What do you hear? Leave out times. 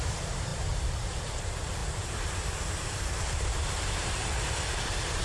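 Sea surf breaking and washing over the boulders of a rocky breakwater, a steady rushing hiss, with a low rumble of wind on the microphone.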